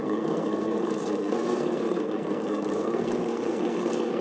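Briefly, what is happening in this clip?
Steady engine-like drone that wavers slightly in pitch, like an engine idling and revving gently. It runs on without a break.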